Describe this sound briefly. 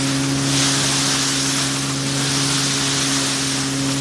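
Steady low hum of a belt-driven threshing mill running, one unchanging pitch with an even hiss over it.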